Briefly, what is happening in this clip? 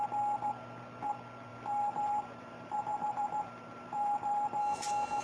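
Morse code: a single tone keyed in short and long beeps, dots and dashes, over light radio hiss and a faint steady higher tone.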